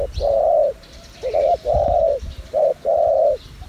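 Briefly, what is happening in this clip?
Spotted dove cooing.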